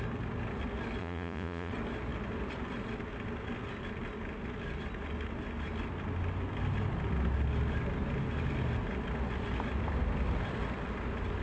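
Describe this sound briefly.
Ride noise from a bicycle-mounted camera on a city street: a steady low rumble of wind on the microphone and road vibration.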